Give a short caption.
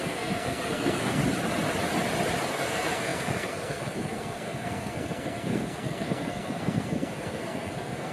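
Small Atlantic waves breaking in shallow water and washing up the beach: a steady rush of surf.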